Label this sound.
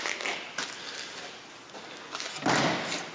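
fridge door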